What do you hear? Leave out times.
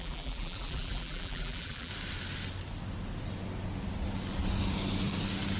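A hot steel horseshoe pressed against a horse's hoof for hot fitting, the hoof wall hissing and sizzling as it burns.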